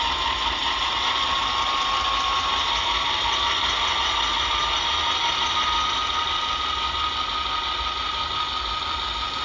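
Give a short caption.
HO-scale Atlas Dash 8-40CW model locomotive with a freshly fitted motor on a test run: a steady motor and gear whine that rises in pitch as it speeds up and falls again as it slows.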